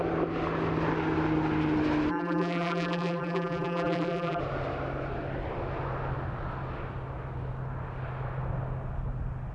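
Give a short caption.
Military aircraft flying past the airfield.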